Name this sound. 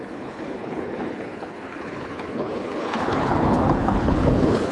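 wind and water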